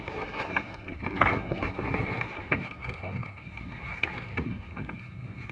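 Small hand tool scraping and picking at rock and loose stone chips in a crystal pocket, giving irregular clicks and scratches.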